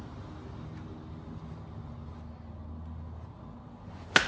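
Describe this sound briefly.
Scattered handling sounds.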